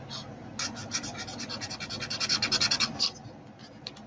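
Stampin' Blends alcohol marker tip scratching quickly back and forth over a small piece of cardstock as it colours it in, about eight strokes a second. The strokes get louder toward the end and finish with one sharper stroke about three seconds in.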